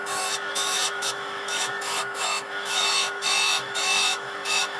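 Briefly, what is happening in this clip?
Wood lathe motor humming steadily while a turning chisel scrapes and cuts the spinning karin (Chinese quince) wood knob blank, a rough scraping noise in many quick, uneven strokes.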